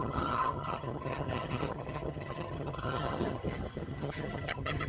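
Wind buffeting the microphone over choppy sea water: a steady low rumbling rush.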